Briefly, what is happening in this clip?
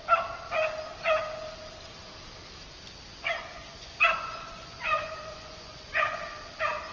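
Beagles baying as they run a rabbit's track.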